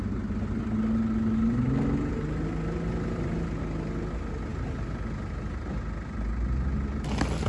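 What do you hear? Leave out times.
Jeep Wrangler engine revving in repeated surges, its pitch rising and falling as the vehicle pushes through icy water.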